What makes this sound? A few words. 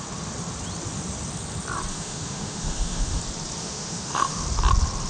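animal calls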